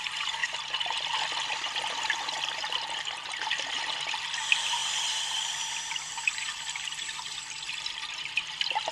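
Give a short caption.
Scuba diver's regulator breathing heard underwater.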